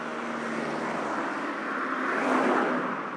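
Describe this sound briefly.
Highway road noise.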